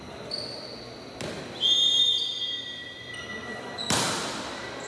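A volleyball served with a hard hand strike, a sharp slap about four seconds in that echoes through the gym hall. Before it comes a single knock, typical of the ball bounced on the court floor, and there is another short knock near the end.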